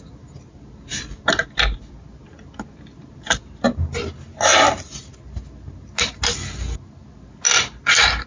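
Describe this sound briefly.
Plastic Lego bricks clicking as they are pressed together and set down on a wooden table. The clicks are sharp and irregular, with a few short rattles of pieces being handled.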